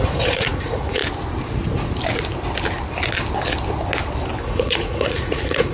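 Blue Bay Shepherd chewing a whole raw fish, its teeth crunching through the fish in scattered bites about once a second. The loudest crunch comes near the end.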